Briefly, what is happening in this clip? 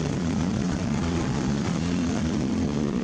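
Crowded traffic crossing a railway level crossing, mostly motorcycle and scooter engines, with cars among them, running steadily.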